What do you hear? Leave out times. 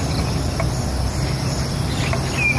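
A steady, high-pitched insect drone, typical of crickets, with a bird chirping now and then in short runs of three or four quick notes.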